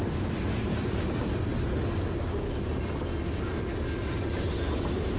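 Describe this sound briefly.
Freight cars (tank cars and covered hoppers) rolling past close by, their steel wheels running over the rails with a steady, loud, unbroken noise.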